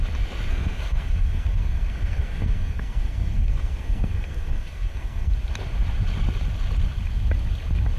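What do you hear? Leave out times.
Wind buffeting the microphone as a steady low rumble, with small waves washing against the shoreline rocks in a hiss that swells and fades.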